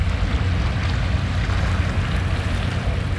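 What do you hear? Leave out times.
Wind buffeting the microphone with a steady low rumble, over small sea waves washing gently against a rocky shore.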